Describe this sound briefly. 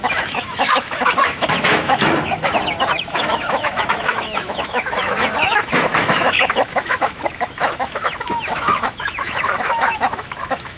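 A flock of domestic chickens, hens and roosters, clucking busily as they crowd in to feed.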